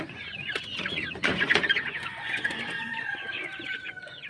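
Chickens in a wooden coop, with many short high chirps falling in pitch and a long call sliding slowly down in pitch through the second half. A few sharp knocks come about one and a half seconds in.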